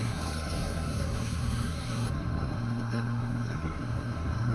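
Fishing boat's engine running steadily while trolling, a low even drone.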